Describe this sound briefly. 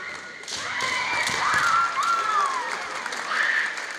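Kendo fencers shouting kiai: high, drawn-out cries that rise and fall.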